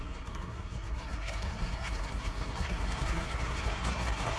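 A Wartburg 311's three-cylinder two-stroke engine running as the car drives up, growing louder as it approaches.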